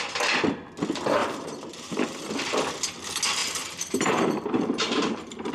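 Steel tie-down chains and load binders being released and pulled off a tractor on a wooden trailer deck: rattling and clanking, with a few loud knocks of chain and hardware hitting the boards.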